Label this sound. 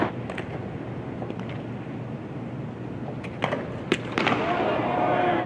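baseball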